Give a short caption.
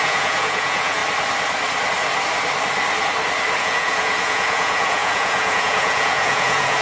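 Large band saw running and ripping lengthwise through a log: a loud, steady rasping noise with a constant high tone.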